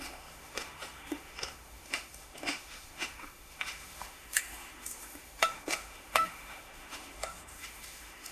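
Close-miked chewing of a mouthful of rice and cherry tomato, a run of soft irregular wet clicks, with two sharper clicks a little over five and six seconds in.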